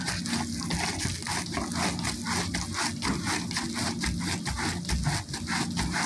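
Plastic cling film crinkling and rustling as gloved hands twist and press a ball of sushi rice into shape: a rapid run of faint crackles.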